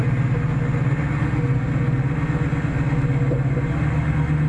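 Ford F-250 pickup's engine running steadily, a low even drone, with the truck stuck in mud.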